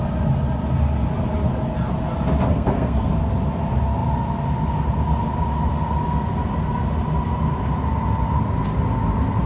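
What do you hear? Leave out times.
Interior running noise of a Kawasaki C151 metro train at speed.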